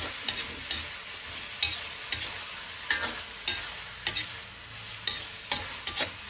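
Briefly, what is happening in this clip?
Metal spatula scraping and knocking against a metal wok in irregular sharp clacks, as fried milkfish is turned through sautéing aromatics. A steady sizzle of the frying runs underneath.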